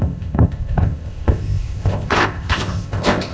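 Interior door being handled: soft regular taps or steps, then three or four louder rattling knocks from about two seconds in. A steady low hum runs underneath.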